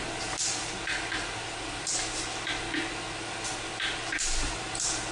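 Small, sharp clicks and ticks at irregular intervals, a dozen or so, from desk lamps being handled and switched on and off, against near silence.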